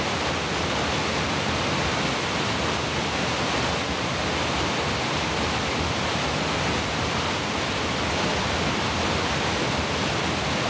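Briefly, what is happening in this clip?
A small waterfall on a rocky creek: a steady, loud rush of falling water.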